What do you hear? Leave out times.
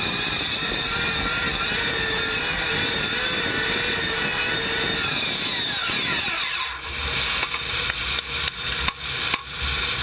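Modified tractor puller's Klimov TV3-117 helicopter turbine running at full power under load, heard onboard close to the engine.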